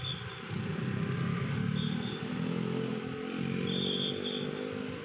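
Sumitomo excavator's diesel engine working under load while lifting a suspended load. The engine note climbs about a second in, holds, then eases off near the end. Several short, high squeals sound over it.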